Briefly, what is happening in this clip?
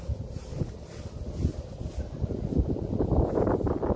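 Footsteps and low rumbling outdoor noise on a handheld phone microphone during a walk around a house.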